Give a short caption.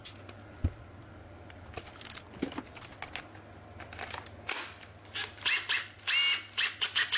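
Makita DTW281 cordless impact wrench, freshly fitted with a new rotor, run on a scooter's axle nut.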